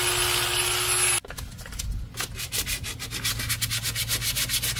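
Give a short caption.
Power sander grinding down Bondo body filler on a truck's body panel.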